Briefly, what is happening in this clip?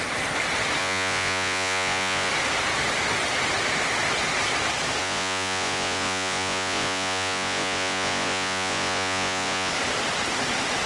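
Heavy typhoon rain pouring steadily onto trees, plants and a waterlogged yard, an even, unbroken rush of water.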